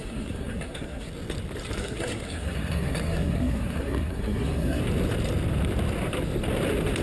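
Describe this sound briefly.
Mountain-bike descent heard from a helmet-mounted GoPro: a steady rush of wind and tyres on dirt, broken by many short knocks and rattles as the 2010 Cove Shocker full-suspension bike runs over roots and rocks.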